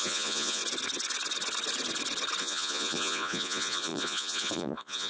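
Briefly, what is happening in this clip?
Steel hand file rasping on a steel blade blank clamped in a vise.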